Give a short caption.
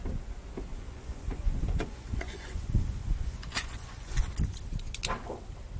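Small metal electrical hardware handled by hand: light metallic clinking and jangling with scattered sharp clicks.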